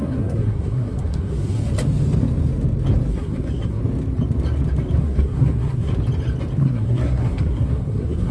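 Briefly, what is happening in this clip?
Cabin sound of a 2007 Daihatsu Terios TX on the move.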